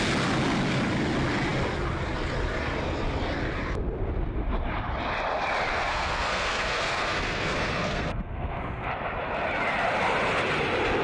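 F/A-18 Hornet jet engines running loud, first as one launches off the carrier deck, then as a formation of three passes overhead. The sound changes abruptly twice where the shots are cut together.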